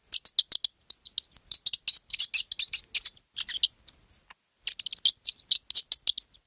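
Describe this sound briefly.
A mouse squeaking.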